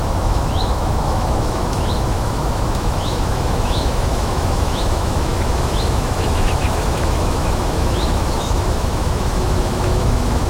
Off Whorlton Lane, Woolsington, UK - Area around source of Ouseburn
Recording in trees on bridle path off Whorlton Lane, near source of Ouseburn river near Newcastle Airport. Bird call in trees, wind in trees, aeroplane overhead. Recorded on Sony PCM-M10